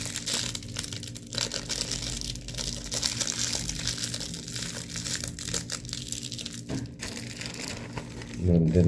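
Clear plastic packaging crinkling and crackling irregularly as it is handled and unwrapped by hand.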